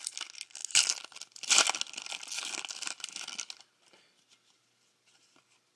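A foil trading-card pack being torn open by hand, its wrapper crinkling, with two louder rips about a second and a half and one and a half seconds in. The tearing stops about three and a half seconds in.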